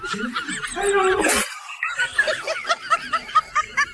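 High-pitched snickering laugh, a quick run of short repeated 'hee-hee' syllables at about four to five a second, with a brief burst of hiss about one and a half seconds in.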